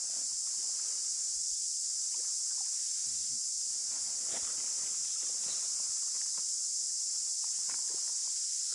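Dense chorus of cicadas, a loud, unbroken high-pitched drone, with faint scattered rustles and clicks close by.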